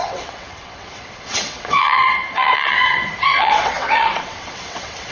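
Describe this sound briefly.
Puppies yipping and barking.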